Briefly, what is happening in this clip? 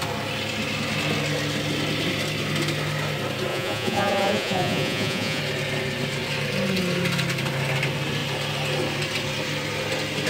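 Dapol N gauge Schools class model steam locomotive running under DC power on a test run after repair: its small electric motor whirrs steadily, with the wheels running on the rails.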